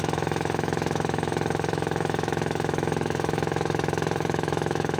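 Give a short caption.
Pneumatic rock drill on a wheeled blast-hole drilling rig hammering into rock, a fast, steady rattle of blows.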